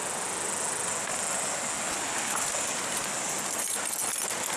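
Small metal pieces jingling and clinking in quick little rattles, starting about four seconds in, over a faint steady hiss.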